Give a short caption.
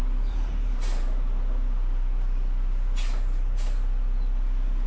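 Front-load garbage truck's diesel engine running steadily, with short sharp hisses of air now and then.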